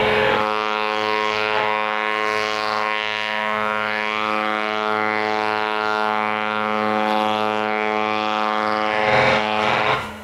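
A large cruise ship's horn sounding one long, steady, deep blast that cuts off abruptly near the end.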